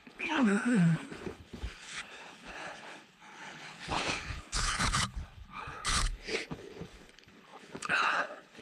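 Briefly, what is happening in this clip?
A man breathing hard and grunting with effort as he squeezes through a narrow crawl space between rocks, his jacket scraping and brushing against rock, with scattered knocks.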